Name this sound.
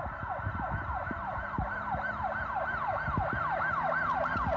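siren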